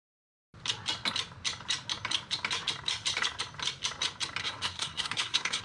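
Hydraulic press driving a press brake punch that bends a steel strip into a V-die, heard as fast, even mechanical clicking at about five or six clicks a second. The clicking starts suddenly about half a second in and cuts off abruptly.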